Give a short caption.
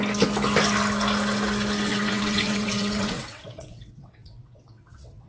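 Coin-operated water vending machine running on a 12-volt battery: a few clicks as the coin goes in.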